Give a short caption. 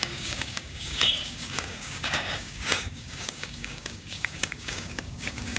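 Footsteps of people walking on dry dirt and grass, with wind rumbling on the phone microphone.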